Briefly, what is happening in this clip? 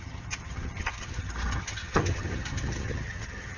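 Opel Frontera A Sport's engine running with a low rumble as the 4x4 crawls through dense brush.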